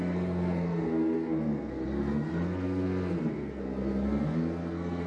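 A high-performance car engine revving hard in repeated surges, its pitch climbing and dropping several times, as the car does a smoky burnout with the rear tyres spinning on the concrete.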